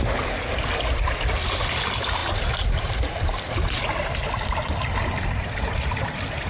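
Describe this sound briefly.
Water running steadily in a small irrigation channel, with occasional splashing as a plastic bowl of green grapes is dipped and rinsed in the current.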